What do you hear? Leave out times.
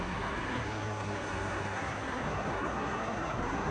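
Tatra T3R.P tram running on the rails, heard from on board.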